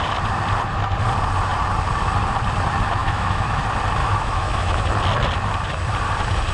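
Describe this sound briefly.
Freefall wind rushing over a skydiver's helmet-mounted camera microphone.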